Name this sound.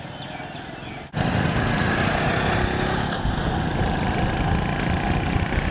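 motorcycle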